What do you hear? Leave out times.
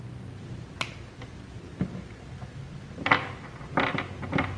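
Hands handling the small parts of a Boya BY-M1 lavalier microphone.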